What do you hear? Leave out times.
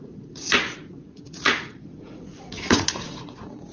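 Chef's knife cutting garlic cloves in half on a bamboo cutting board.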